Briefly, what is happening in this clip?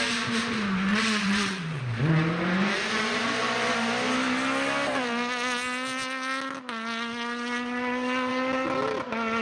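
Rally car engine driven hard.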